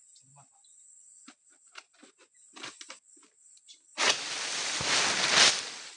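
An oil palm frond being cut with a long-pole egrek sickle. Light scraping and clicks of the blade at the frond base, then a loud rustling swish of under two seconds as the cut frond tears loose and slides down through the crown.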